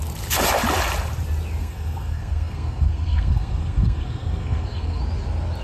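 A hand-thrown cast net landing on a pond's surface: one short splash about half a second in, then only a steady low rumble.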